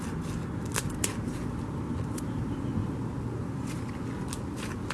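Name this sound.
slime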